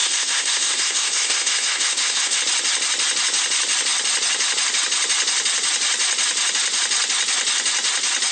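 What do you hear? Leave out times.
Model Stuart Turner beam engine running on compressed air: a steady, loud hiss of exhausting air with a fast, even beat from the cylinder.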